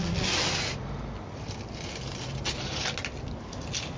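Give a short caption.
Broad vine leaves rustling and brushing against the phone as it is pushed through the plants.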